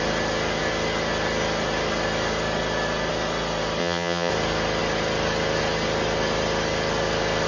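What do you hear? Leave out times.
John Deere Z255 zero-turn mower's engine running steadily just after starting, with the rear wheels raised so the sealed Hydro-Gear transmissions turn them unloaded to bleed air after an oil change.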